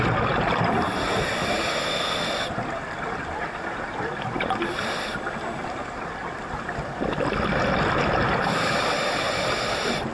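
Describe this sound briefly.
Scuba diver breathing through a regulator underwater.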